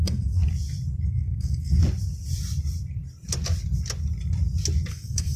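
Car interior noise while driving slowly on a snowy, slushy road: a steady low engine and road rumble with a hiss from the tyres. Several sharp clicks or knocks come through, mostly in the second half.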